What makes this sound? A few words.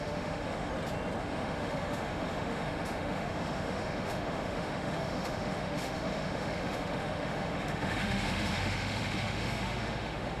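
model train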